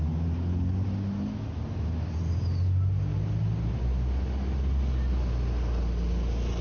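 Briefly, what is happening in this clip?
A large vehicle's engine pulling away, its pitch climbing in steps through the gears.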